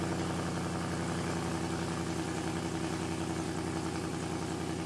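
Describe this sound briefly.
2015 Mustang GT's 5.0-litre Coyote V8, exhaust running through MAK cat deletes and an MBRP Street system, cold-starting: a moment of starter cranking.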